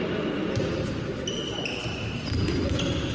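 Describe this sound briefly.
A netball thudding a few times as it is caught and bounced on an indoor court, with short high squeaks of trainers on the floor, echoing in a large sports hall.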